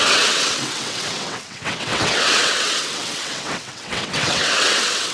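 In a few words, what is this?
rake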